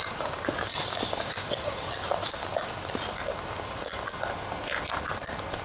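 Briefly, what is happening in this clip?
Several sulphur-crested cockatoos crunching seed in their beaks: a steady stream of quick, irregular sharp cracks and clicks.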